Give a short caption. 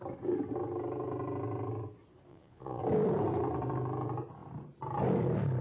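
Lion roaring.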